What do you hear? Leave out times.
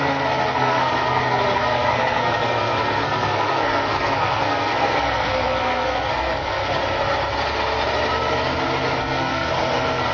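John Deere 8260R tractor's six-cylinder diesel engine running steadily with an even drone as the tractor drives.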